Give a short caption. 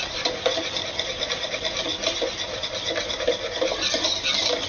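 A wire balloon whisk beating egg yolks, sugar and butter in a plastic bowl: a steady, rapid clicking and scraping of the wires against the bowl and through the liquid.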